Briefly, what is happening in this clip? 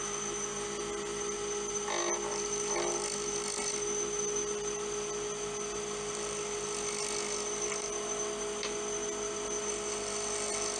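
Lathe running steadily with an even hum while a turning tool cuts a spinning Alumilite resin pen blank, with brief scraping bursts as the tool bites into the CA-glue-filled repair.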